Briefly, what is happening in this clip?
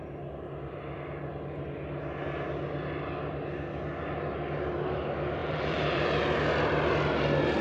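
Two Westland Lysander IIIAs in flight, their Bristol Mercury nine-cylinder radial engines running steadily.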